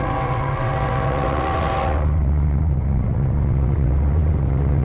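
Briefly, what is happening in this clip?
CSX diesel freight locomotives blowing a multi-tone air horn for the grade crossing.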